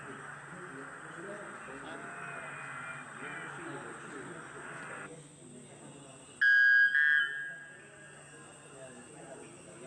Tropical Bird Sounds 02
Taken during a field trip at the Natural History Museum in Barcelona, Spain (2019). A collection of sounds of different bird species, a few of them already extinct.